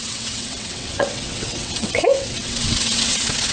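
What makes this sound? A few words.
frying pan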